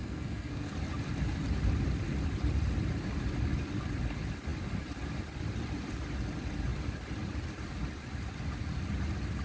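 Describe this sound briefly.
Thunderstorm heard as a steady low rumble of distant rolling thunder, with a faint hiss above it and no sharp cracks.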